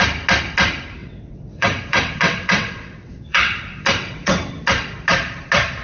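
Hammer driving a nail into an old wooden fence-post board. There are about fifteen sharp blows, roughly three a second, in three runs with two short pauses between them.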